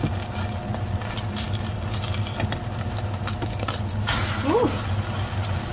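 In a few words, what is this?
frying food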